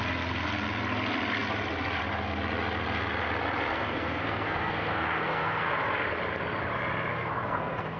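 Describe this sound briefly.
A formation of propeller warplanes, an Avro Lancaster flanked by a Spitfire and a Hurricane, passing overhead: the deep, steady drone of several piston engines, the Lancaster's four Rolls-Royce Merlins among them. The sound swells as the formation comes in.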